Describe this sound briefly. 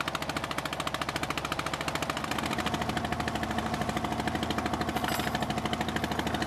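A small wooden fishing boat's engine running steadily, a loud drone of rapid even pulses with a steady hum.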